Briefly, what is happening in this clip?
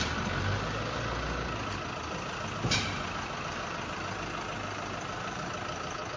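Forklift engine running steadily as it pushes a machine frame into a shipping container.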